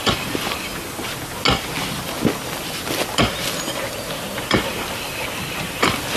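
A short-handled digging tool chopping into rooty soil, with a sharp strike about every one and a half seconds and a couple of quicker light hits near the end.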